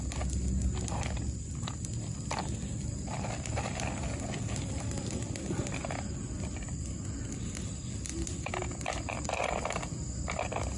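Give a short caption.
Shelled petai belalang (lead tree) seeds rustling and clicking against a plastic bowl as they are sifted and scooped by hand.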